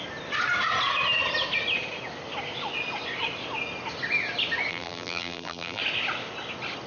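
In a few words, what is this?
wild turkey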